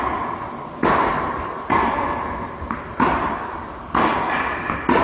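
Tennis balls being hit with a racket and bouncing on a hard court: sharp pops about once a second, each followed by a long echo from a large indoor hall.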